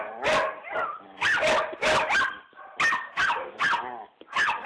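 German shepherd dog 'talking': a string of about ten short vocal calls, roughly two a second, each sliding in pitch, made with a chew toy in its mouth.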